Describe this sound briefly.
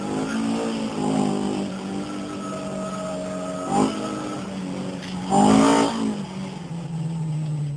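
Alfa Romeo Giulia Super's newly rebuilt four-cylinder twin-cam racing engine, heard from inside the cabin, revving up and dropping back over and over with gear changes.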